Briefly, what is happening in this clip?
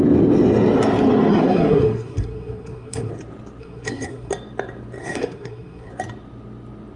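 Glass mason jar with a metal screw lid being handled and unscrewed.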